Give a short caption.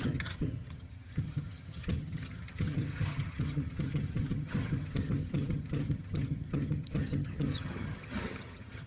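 Metal grease gun knocking against a wooden workbench as its barrel is twisted on its head: a few separate dull knocks.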